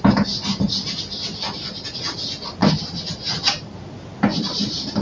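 Chalk writing on a blackboard: faint scratching strokes and small taps as words are written, with a short pause about three and a half seconds in.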